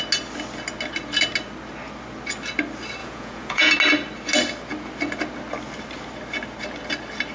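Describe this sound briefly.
Scattered metallic clicks and clinks as a Phillips screwdriver works the screws holding a letter's punch and die in a Marsh stencil machine and the small metal parts are handled.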